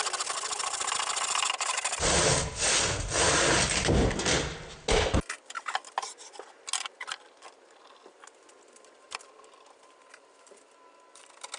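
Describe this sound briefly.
Hand saw cutting across a live-edge walnut slab, in runs of steady back-and-forth strokes broken by short pauses.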